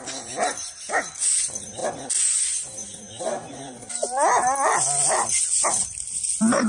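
A dog vocalizing in a string of short whines, yips and barks that bend up and down in pitch, with a longer, lower call near the end.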